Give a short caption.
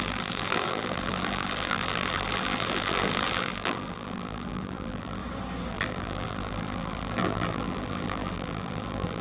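Caterpillar 320D2 GC excavator's diesel engine running steadily under digging load.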